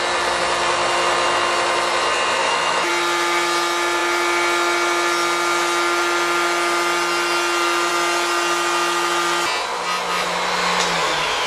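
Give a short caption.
Porter-Cable router with a bearing-guided flush-trim bit running steadily as it trims the overhanging hardboard edge of the table top.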